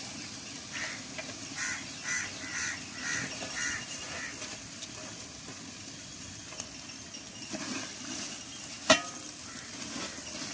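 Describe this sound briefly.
A metal ladle stirring and scraping mutton and masala in a large aluminium pot.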